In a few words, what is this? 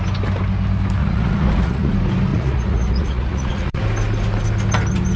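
off-road vehicle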